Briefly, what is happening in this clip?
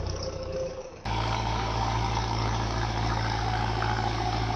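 Mahindra Arjun Novo 605 DI-MS tractor's diesel engine running steadily while it works through wet mud.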